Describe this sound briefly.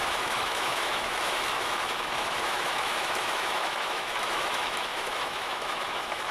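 Heavy storm rain beating steadily on a van's roof and windscreen, heard from inside the van.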